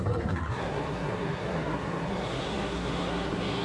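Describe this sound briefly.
Dense water spray hissing and drumming on an SUV's body in a water-leak test booth, changing sharply in tone at each cut.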